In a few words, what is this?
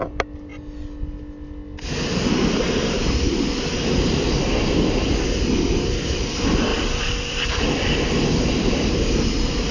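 pressure washer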